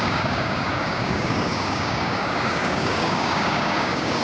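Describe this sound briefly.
Steady road and traffic noise from a moving vehicle on a busy multi-lane highway, the low hum of engines swelling briefly a couple of times.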